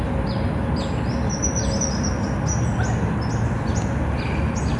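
Birds chirping: a run of short, high, downward-sliding chirps, two or three a second, over a steady low background rumble.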